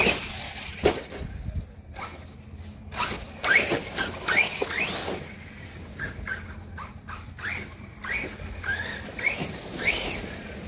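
Redcat Landslide XTE brushless electric RC monster truck on 4S LiPo being driven in short throttle bursts: the motor and gears whine up in pitch with each burst, about ten times, with sharp knocks from the truck hitting the ground, the loudest about half a second in.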